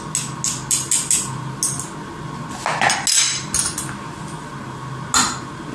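Metal spoon clinking and scraping against a bowl as beef is stirred into its cornstarch marinade: a run of quick light clinks, a louder clatter about two and a half seconds in, and one sharp clink near the end.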